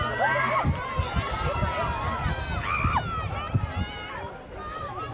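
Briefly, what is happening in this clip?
Indistinct chatter of many spectators talking over one another, with no single voice standing out.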